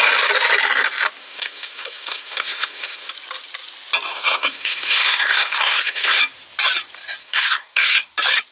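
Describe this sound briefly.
A hand tool scraping and clinking on a hard surface in irregular runs of short strokes.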